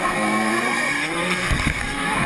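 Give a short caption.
Motocross bike engine revving hard, its pitch rising and falling again and again as the rider opens and closes the throttle and shifts gears around the track, with wind buffeting the microphone.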